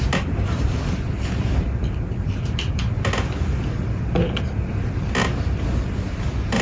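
Soft, scattered rustles and faint creaks of bedding as a person shifts under the covers, over a low steady room hum.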